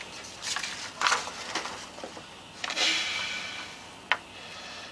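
Soft rustling of paper sheets being handled and unfolded: a few short rustles, then a longer one about three seconds in, and a single sharp click a little after four seconds.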